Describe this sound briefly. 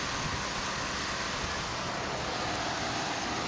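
Dodge Ram pickup's engine idling steadily.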